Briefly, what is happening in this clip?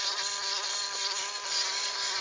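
Gasoline-engine walk-behind stump grinder running at full speed, its cutter wheel grinding into a tree stump with a steady engine note and a high hiss of chips, swelling briefly several times as it bites.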